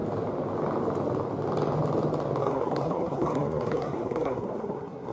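Steady rushing ambient noise inside a station building, with faint light clicks from about one and a half seconds in; it falls off a little shortly before the end.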